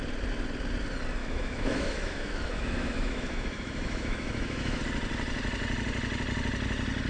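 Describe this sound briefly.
2017 KTM 1090 Adventure R's V-twin engine running at low road speed.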